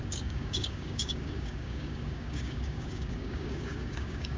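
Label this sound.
fly-tying bobbin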